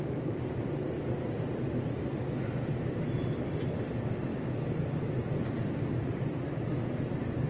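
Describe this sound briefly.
Steady low hum of an 81-740 metro train standing at the station platform, with its onboard equipment running, plus a few faint ticks.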